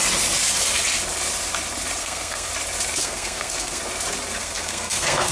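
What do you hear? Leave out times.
Nespresso Aeroccino milk frother running, its whisk spinning in the heating milk with a steady sizzling hiss.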